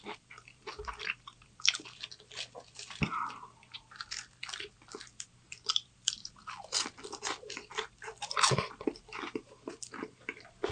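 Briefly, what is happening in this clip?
Close-miked chewing and crunching of fast food, mainly french fries, in irregular runs of crunches and mouth clicks, over a faint steady low hum.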